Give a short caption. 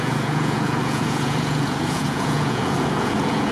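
Steady background rumble like distant road traffic.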